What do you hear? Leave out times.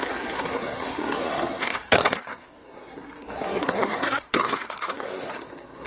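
Skateboard wheels rolling over concrete bowls and ledges, with scraping on the edges and sharp snaps, clacks and landing slaps of tricks, in a run of short clips that start and stop abruptly.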